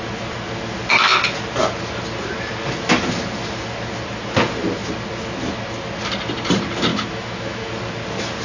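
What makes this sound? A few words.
power drill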